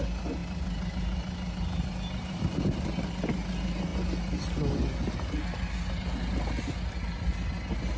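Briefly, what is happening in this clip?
Modified solid-axle Mahindra Thar's engine running steadily at low revs while rock crawling.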